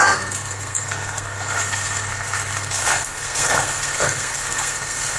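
Chopsticks and fingers working a mound of dry rice noodles in a wok: one sharp knock just after the start, then a few soft taps and rustles. A low hum underneath stops about halfway.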